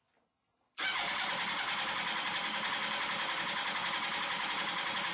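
Suzuki Hayabusa 1300cc four-cylinder engine turned over on its electric starter with the throttle wide open, for a compression test on cylinder four. The gauge reads slightly above 180 psi, on the low side of the 174–232 psi standard. The steady, evenly pulsing cranking starts abruptly about half a second in and runs for nearly five seconds.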